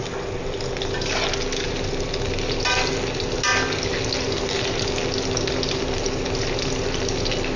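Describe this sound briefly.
Vegetables frying in a wok, a steady sizzle, with a metal spatula stirring and now and then knocking sharply against the wok.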